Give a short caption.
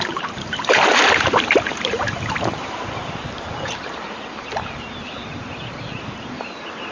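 Water splashing and sloshing as a hooked trout thrashes in shallow water close to the bank.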